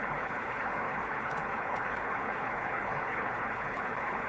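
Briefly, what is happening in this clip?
Shortwave (HF) transceiver receiving band noise: a steady hiss of static cut off sharply above about 3 kHz by the receiver's passband, with a few faint ticks. No data tones are heard; the Pactor link has disconnected.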